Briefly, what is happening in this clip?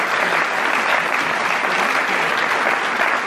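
Audience applause.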